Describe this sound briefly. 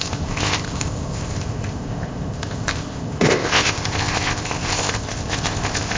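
Clear plastic bag crinkling and rustling in bursts as grey plastic model-kit sprues are handled inside it and pulled out.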